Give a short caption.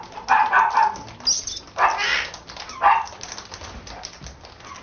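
Parrots squawking.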